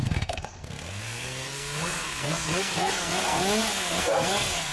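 Two-stroke chainsaw pull-started: a sharp pull of the starter cord, then the engine catches about a second in and runs, its speed rising and falling over and over.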